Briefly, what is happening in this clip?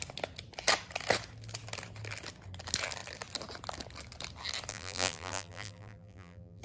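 Foil Pokémon card booster pack being crinkled and torn open by hand.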